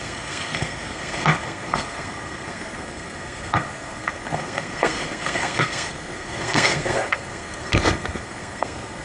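Irregular sharp plastic clicks and taps from a GoPro Chesty chest mount's buckle and plastic mount plate being handled, several over the stretch, the loudest about one and a half seconds in and another strong knock about eight seconds in.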